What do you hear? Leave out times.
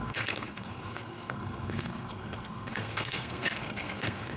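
Hot Wheels Power Lift Garage, a folding plastic toy playset, being handled: irregular light clicks and clacks as its plastic parts are unfolded, pushed and moved by hand.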